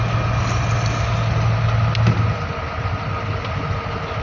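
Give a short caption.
Mobile crane diesel engines running steadily under load as they hoist a boat out of the water, with a steady whine over the engine and a few sharp clicks.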